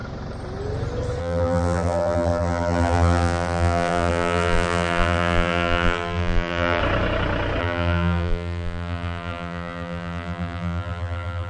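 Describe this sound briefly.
John Deere 5210 tractor's diesel engine running as it tows.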